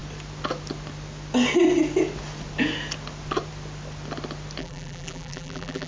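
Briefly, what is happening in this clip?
A cat chattering at the window.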